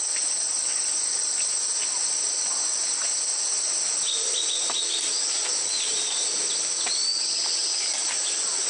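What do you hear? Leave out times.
Steady high-pitched drone of insects.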